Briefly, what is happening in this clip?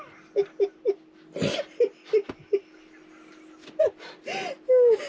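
Laughter: many short giggling bursts in quick runs, at a fairly high pitch, over a faint steady hum.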